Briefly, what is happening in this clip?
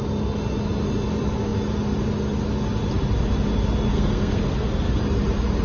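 Cabin noise of a Boeing 717-200 rolling along the runway after landing, dominated by the Rolls-Royce BR715 turbofan mounted just behind the window: a steady rumble with a high whine.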